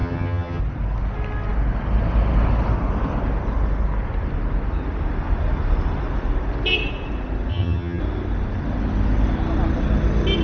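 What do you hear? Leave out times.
Road traffic on a wide city street: a steady rumble of cars driving past, swelling as vehicles pass.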